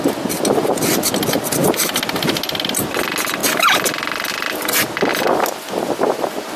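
Red clay bricks clinking and knocking as they are set in place, with a steel trowel scraping and tapping in mortar. A rapid rasping scrape runs for about a second and a half near the middle.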